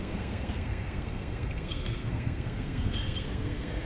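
Steady low rumble of street traffic. A couple of brief high chirps come about two and three seconds in.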